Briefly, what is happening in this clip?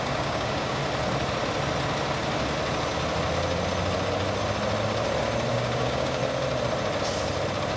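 Vehicle engine idling steadily.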